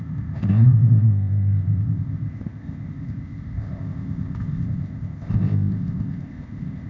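Tohatsu outboard motor running at idle, its pitch rising briefly twice, about half a second in and again about five seconds in, as it revs up and settles back.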